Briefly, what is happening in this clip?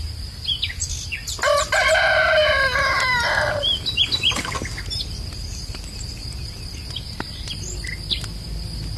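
Small birds chirping in repeated quick series over a steady high insect drone.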